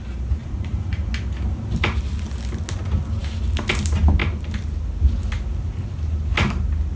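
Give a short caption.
Hands smoothing and handling stiff cross-stitch fabric on a wooden scroll frame.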